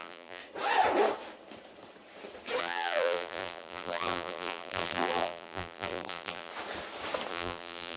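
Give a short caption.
Rustling and scraping of an IKEA STUK fabric storage box being unfolded and its stiff side supports slid into place, in irregular bursts.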